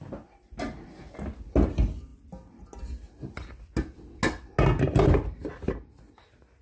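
Kitchen clatter: a mixing bowl and utensils knocked and set down as they are moved to the mixer. There are scattered knocks throughout, with a cluster of louder clunks about four to five seconds in.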